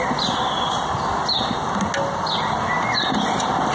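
Steady background hiss with a bird giving short falling chirps about once a second, and a single sharp click about two seconds in.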